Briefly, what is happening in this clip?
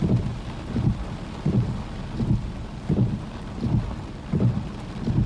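Windshield wipers sweeping back and forth in a steady rhythm, thumping with each stroke, while rain hisses on the car.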